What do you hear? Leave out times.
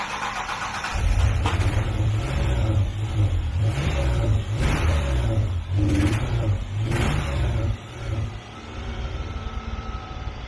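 Ford Explorer's 4.0-litre V6 running while it burns off a Seafoam intake treatment.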